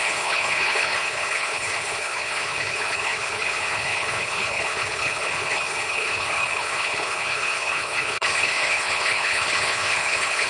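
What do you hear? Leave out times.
Bench grinder running with a sanding disc while a bacan gemstone on a dop stick is pressed against it: a steady whir with a grinding hiss over a low motor hum.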